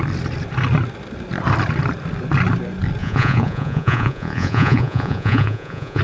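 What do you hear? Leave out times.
Lion and spotted hyenas calling at a kill.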